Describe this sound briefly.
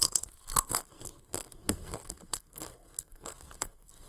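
Close-up biting and chewing of crunchy cassava chips (sea salt cassava strips): a steady run of sharp, irregular crunches, thickest in clusters as each new chip is bitten.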